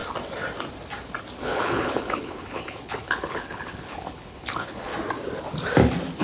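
A person chewing a mouthful of carbonara instant noodles close to the microphone, with small scattered mouth clicks.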